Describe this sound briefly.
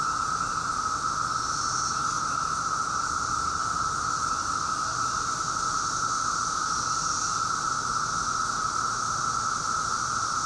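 Chorus of Brood X periodical cicadas.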